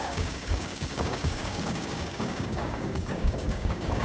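Rapid gunfire from a film soundtrack: a long run of repeated shots.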